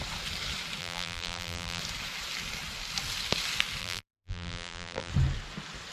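Sausage sizzling in a hot skillet over a campfire: a steady frying hiss with scattered sharp pops. The sound cuts out for a moment about two-thirds through, then goes on a little quieter.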